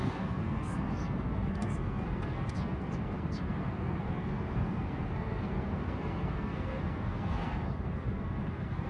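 Steady rush of wind and road noise from a car driving with its windows open, the wind buffeting the microphone at the open window.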